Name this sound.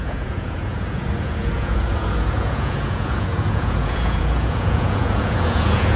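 motor vehicle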